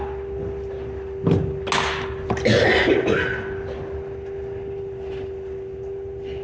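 Electric pottery wheel running with a steady motor hum while a vase neck is thrown on it. A few short, louder noises break in between about one and three seconds in.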